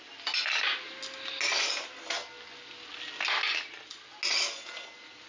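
Steel ladle scraping and clinking against a steel kadai and a steel bowl in about five separate short strokes, as fried potato badi are scooped out of the pan and tipped into the bowl.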